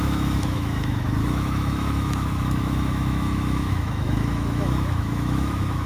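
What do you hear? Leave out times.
Motor vehicle engines running steadily, a continuous low rumble, with indistinct voices in the background.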